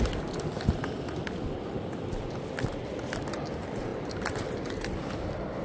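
Footsteps crunching on a dry dirt path through dry grass: faint, irregular crunches and clicks at a walking pace.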